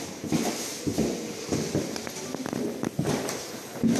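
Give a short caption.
Footsteps on wooden floorboards: irregular knocks and thuds of shoes on the planks, over people talking in a room.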